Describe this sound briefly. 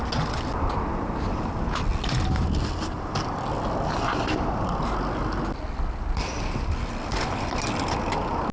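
BMX bike riding over paving: tyres rolling with a steady rumble, broken by several sharp knocks and clatters as the wheels land a small drop off the steps.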